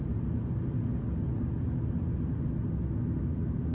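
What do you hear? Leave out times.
Steady cabin rumble of an Airbus A330-900neo climbing after takeoff: Rolls-Royce Trent 7000 engine noise and airflow, heard from a seat over the wing.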